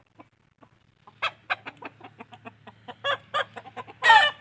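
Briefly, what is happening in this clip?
Chickens clucking.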